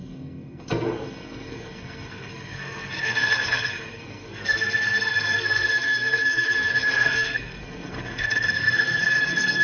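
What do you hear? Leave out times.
Metal lathe boring out the bearing housing of a Yamaha scooter fork.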